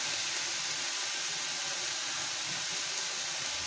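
Chopped vegetables with sauces and spices sizzling steadily in a nonstick frying pan as they are sautéed, an even soft hiss with no stirring.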